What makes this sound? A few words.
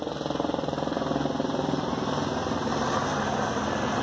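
engine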